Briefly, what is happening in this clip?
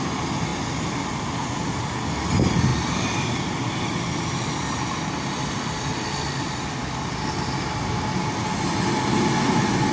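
City road traffic on wet roads: double-decker buses and cars moving through a junction in a steady wash of engine and tyre noise.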